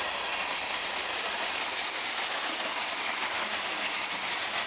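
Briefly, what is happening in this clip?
Loaded freight cars, covered hoppers and tank cars, rolling past at speed: a steady rush of steel wheels on the rails.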